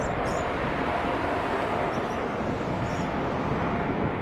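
Boeing 747 freighter's four jet engines at takeoff power on the takeoff roll: loud, steady jet noise with a faint steady whine, and a few faint high chirps.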